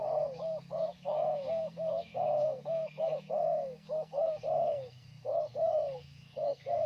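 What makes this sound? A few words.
spotted dove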